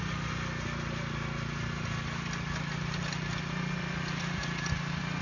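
Small engine of a walk-behind powered tiller/cultivator running steadily as it tills loose soil.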